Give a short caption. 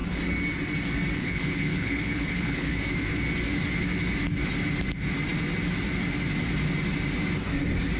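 Doosan Puma 2600SY CNC lathe cutting: a steady machine hum and hiss with a high steady whine from the cut.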